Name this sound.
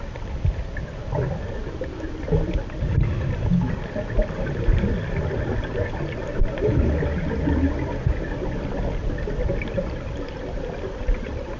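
scuba bubbles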